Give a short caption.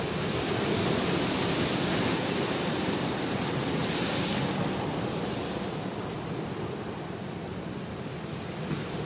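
Sea surf.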